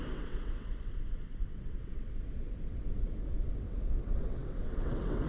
Sound of the waves, Binaural recordings, Zoom H4n+Rode NT4 + Soundman OKM II